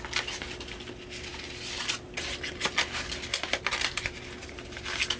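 Stiff paper cards and packaging being handled, giving irregular small clicks, taps and rustles.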